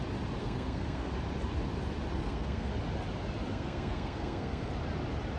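Niagara's Horseshoe Falls: the steady rush of a great mass of falling water, an unbroken noise heaviest in a deep rumble.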